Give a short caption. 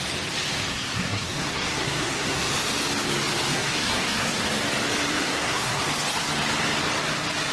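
Heavy sudden downpour (a 'guerrilla' cloudburst) falling on a street, a dense steady hiss of rain.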